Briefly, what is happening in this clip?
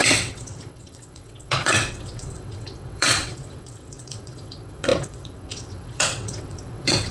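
A metal utensil stirring cubed raw chicken in a thick, wet marinade in a glass baking dish.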